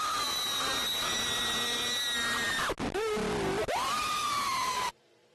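A person screaming very loudly on a high held pitch, which drops lower for about a second near the middle, glides back up, then cuts off suddenly about four and a half seconds in.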